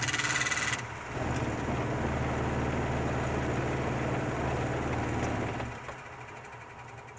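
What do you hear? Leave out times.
A woodworking power tool running on wood with a steady motor hum and a harsh hiss, briefly easing off a few times.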